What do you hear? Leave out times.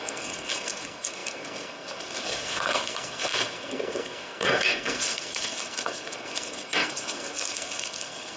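Hand pruning shears snipping foliage stems: a series of sharp, irregular snips.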